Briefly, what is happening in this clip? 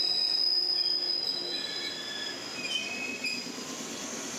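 Electric multiple-unit train pulling in along the platform.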